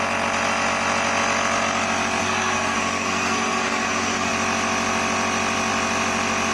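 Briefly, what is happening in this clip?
Portable booster pack's built-in air compressor running steadily as it inflates a car tyre, the pressure creeping up from about 30 to 32 psi.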